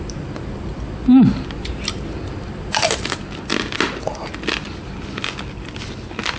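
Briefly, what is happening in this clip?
Close-up crunching and chewing of tanghulu green grapes, their hard candied sugar shell cracking between the teeth in many sharp crunches.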